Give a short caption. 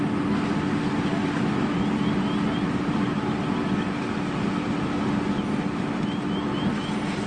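Fire engine running under pump load, a steady engine hum under a rushing hiss of water from its deck gun.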